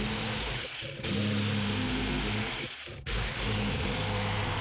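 Jigsaw cutting a curved line through rough, unplaned barn board, its motor and reciprocating blade running steadily. The cut eases off briefly twice, about a second in and about three seconds in.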